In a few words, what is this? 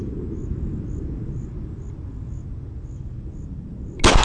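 air rifle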